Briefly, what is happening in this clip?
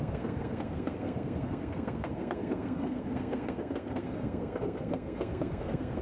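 Class 37 diesel locomotive 37109 with its English Electric 12CSVT V12 engine running under power, heard loud and steady from an open window of the coach behind. The wheels click over rail joints throughout.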